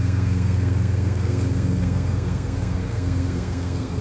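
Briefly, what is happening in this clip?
A steady low motor hum, like an engine or machine running, with a few faint clicks over it.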